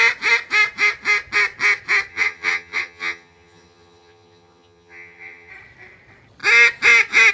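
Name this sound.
duck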